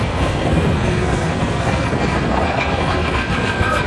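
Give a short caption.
Loaded freight cars rolling past: a steady rumble and clatter of steel wheels on the rails.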